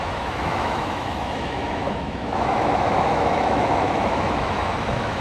London's loudest building site? Thames Embankment, London, UK - London's loudest building site from under the Millennium Bridge
This site is being redeveloped and plans show that the new building will have a roof with gardens and walkways. Currently it is one of loudest building sites in town - constant pneumatic drills and whining machines easily audible on the opposite river bank and further. Amazing how much noise is created by 'caring constructors' for a 'green' development! In quieter moments it's possible to hear passing footsteps resonating in the metal of the millennium Bridge above.
England, United Kingdom, May 2022